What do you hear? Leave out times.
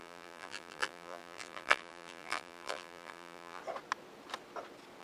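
Small screwdriver working the bottom-case screws of a Dell Inspiron 1420 laptop: irregular light clicks and ticks of metal on screws and plastic casing, with a few sharper taps among them.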